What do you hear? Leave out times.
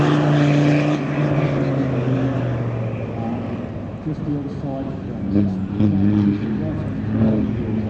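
Land Rover Defender 90's Td5 five-cylinder turbodiesel driven hard round a dirt track, its engine note rising and falling with the throttle. It grows loudest.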